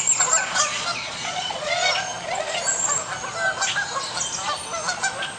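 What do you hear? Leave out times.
A flock of tundra swans and Canada geese calling continuously, a dense chorus of overlapping honks and whoops, with higher, shorter chirps mixed in.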